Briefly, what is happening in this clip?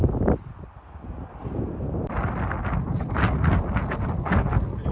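Wind buffeting the microphone in strong gusts.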